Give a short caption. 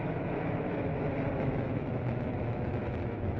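Jet engines of four F/A-18 Hornets flying overhead in diamond formation.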